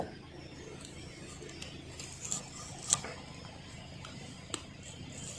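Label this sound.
rooster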